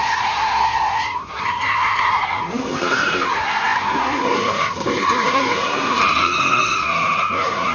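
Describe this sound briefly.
V8-swapped BMW E28 drifting: the engine is held at high revs and rises and falls with the throttle, over the constant squeal of sliding tyres. Several times the revs drop off briefly and climb again.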